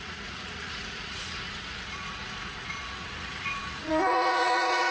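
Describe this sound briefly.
Three GP15-1 diesel-electric locomotives approach, their EMD 645 V12 engines growing louder.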